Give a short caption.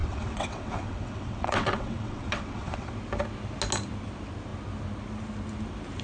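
Small metal and stone fire-kit pieces being handled and set down on a cutting mat: scattered clicks and taps.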